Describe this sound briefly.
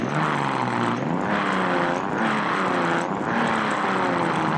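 Nissan L-series straight-six with a home-made crossflow cylinder head, breathing through six Keihin FCR carburettors with open velocity stacks. It idles.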